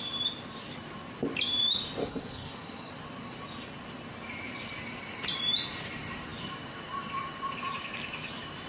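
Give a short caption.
A small animal chirping.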